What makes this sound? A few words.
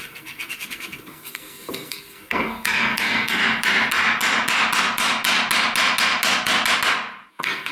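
mallet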